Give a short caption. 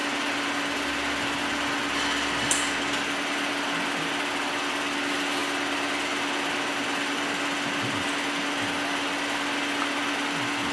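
Film projector running, its motor and cooling fan making a steady whir with a constant hum.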